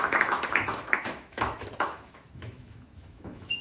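Scattered audience applause, a quick irregular patter of hand claps that dies away about two seconds in. Near the end comes a brief high-pitched tone.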